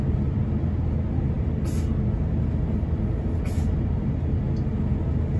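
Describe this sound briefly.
Cabin noise of an Airbus A350-941 taxiing: a steady low rumble from the engines at low thrust and the wheels rolling on the taxiway.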